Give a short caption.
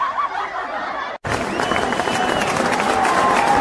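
Canned audience laughter laid over the video.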